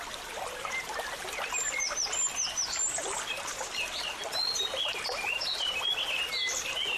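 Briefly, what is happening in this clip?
Several birds singing and chirping, with quick runs of short high notes and chirps that come and go over a faint steady hiss.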